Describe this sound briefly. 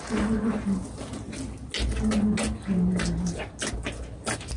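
Hands kneading soft, sticky bread dough in a plastic basin.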